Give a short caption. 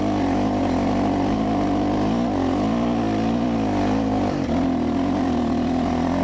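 Dirt bike engine running under load as the bike is ridden over a rocky trail.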